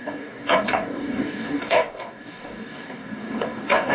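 Three sharp clicks and clinks of a metal combination wrench working the top-cover fastener of a Stihl MS 261 chainsaw, about a second apart.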